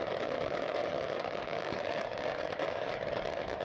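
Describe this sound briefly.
Fireworks finale.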